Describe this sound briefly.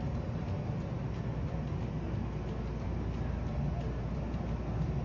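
Tobu Tojo Line commuter train running at speed, heard from inside the carriage: a steady low rumble.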